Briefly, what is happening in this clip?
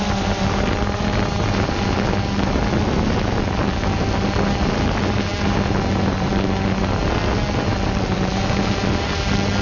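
Remote-controlled camera aircraft's propeller motors running at a steady pitch, heard loud and close from the onboard camera, with wind buffeting the microphone.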